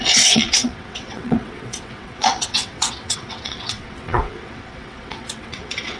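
Light, scattered metal clicks and small scrapes as long through-bolts and a long screwdriver are worked into the end plate of a small brushed DC bilge-pump motor. A duller knock comes about four seconds in.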